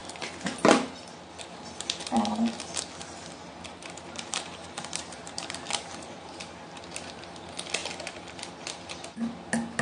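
A plastic wet-food pouch crinkling as it is handled and squeezed, and a spoon clicking against a steel bowl as food is mixed: a run of light irregular clicks and rustles, with one louder knock about half a second in.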